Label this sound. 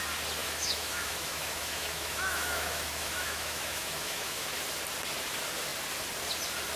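bird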